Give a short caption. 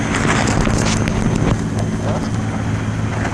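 A steady low engine hum.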